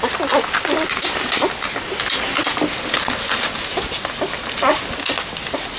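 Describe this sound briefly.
Six-day-old English Springer Spaniel puppies making small squeaks and grunts, amid many quick irregular clicks.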